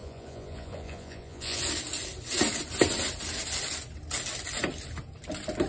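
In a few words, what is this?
aluminium foil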